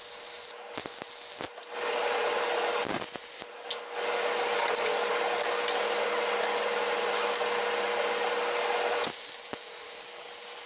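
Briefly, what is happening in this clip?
MIG welding steel exhaust adapters onto a catalytic converter with a Miller Millermatic 140 feeding .030 ER70S-6 wire.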